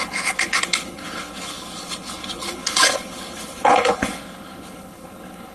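Hands handling a fixed-blade knife over a table: a series of short rustling and scraping handling noises, the loudest about three and a half seconds in.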